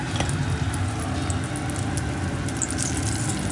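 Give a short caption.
Battered eggplant slices (beguni) deep-frying in hot oil: a steady sizzle with scattered fine crackles and a few light clicks.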